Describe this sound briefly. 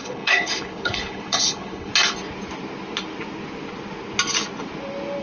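Cooking utensil stirring in a large metal wok, knocking and scraping against its sides.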